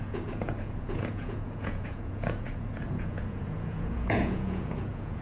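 Scissors snipping through a thin piece of leather to cut off a strip: a run of short, irregular snips, with one louder click near the end.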